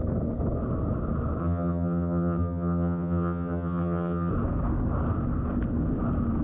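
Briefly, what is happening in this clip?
Jet ski engine running steadily at speed, a constant drone with rushing water and wind noise.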